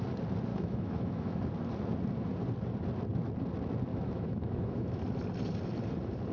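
Steady wind noise buffeting the microphone, with wind and water around a small boat.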